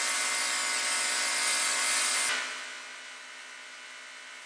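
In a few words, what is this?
angle grinder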